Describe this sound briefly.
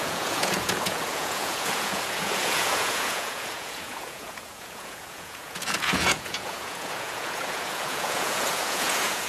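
Sea waves washing around a wooden sailing ship, with the ship's timbers creaking as it rocks. There are several separate creaks.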